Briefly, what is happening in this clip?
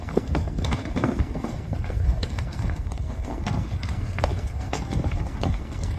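Several horses walking on a loose rocky trail: hooves clopping and knocking on stones in an irregular patter of sharp clicks, over a low rumble.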